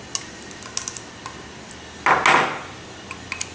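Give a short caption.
White PVC pipe and fittings clicking and tapping lightly as they are handled.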